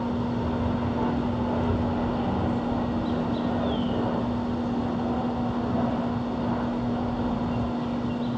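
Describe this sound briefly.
Steady mechanical drone with a constant low hum underneath, and a few faint, short bird chirps that fall in pitch now and then.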